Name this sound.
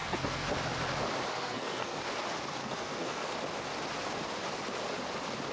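water splashing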